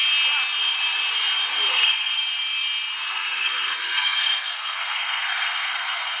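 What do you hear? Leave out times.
Twin Saturn/Lyulka AL-31F turbofans of a Sukhoi Su-27UB taxiing: a steady rushing jet noise with a high, multi-toned turbine whine on top.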